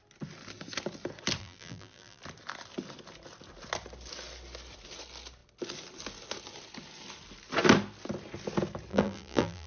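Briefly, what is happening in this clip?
Plastic shrink wrap being cut and peeled off a cardboard box, crinkling and crackling in irregular bursts.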